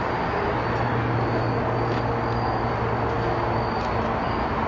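Woodland Mills sawmill's petrol engine running steadily with a low hum, with a few faint knocks.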